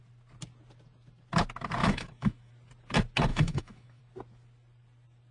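Desk and handling noise close to the microphone: a few separate clicks, then two short bursts of rapid clattering about a second and a half apart, and one last click. A faint steady low hum runs underneath.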